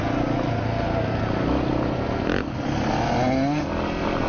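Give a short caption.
Yamaha XT250's air-cooled single-cylinder four-stroke engine running under throttle while ridden over a dirt trail.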